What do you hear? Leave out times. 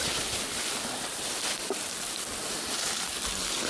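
Insects buzzing steadily in a summer meadow, with scattered small clicks and rustles throughout.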